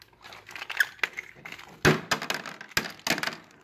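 A plastic hardware bag crinkling as it is handled and emptied, with small stainless steel screws and fittings clattering onto a hard plastic boat hull: a run of sharp clicks and rattles.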